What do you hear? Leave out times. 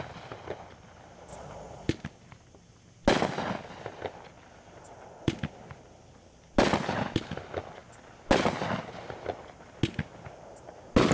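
Firework shells fired in sequence from a rack of cardboard mortar tubes.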